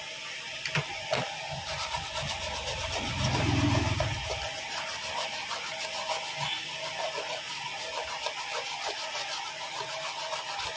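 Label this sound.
brush scrubbing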